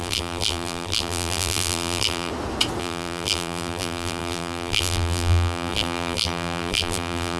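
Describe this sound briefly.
Pruning shears snipping through the stems of a white Lady Banks rose during a hard winter prune: a run of about twenty sharp snips at irregular intervals, with a couple of short pauses.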